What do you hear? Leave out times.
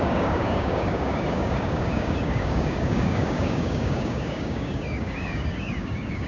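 Heavy storm surf: rough sea waves breaking and foaming on the shore in a continuous rushing wash, with wind.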